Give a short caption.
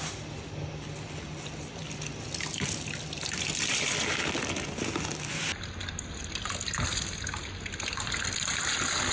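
Bleach solution splashing and dripping as it is worked by hand.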